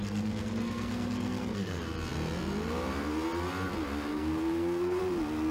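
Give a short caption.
Small-displacement supersport race motorcycle engine, heard from on the bike.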